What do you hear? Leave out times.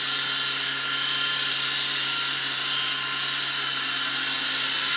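Micro indoor RC helicopter.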